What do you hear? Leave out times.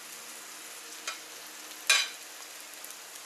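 A metal spatula scrapes and knocks on the steel cooktop of a Camp Chef FTG600 flat top griddle as food is scooped onto a plate. It makes a series of short, sharp scrapes.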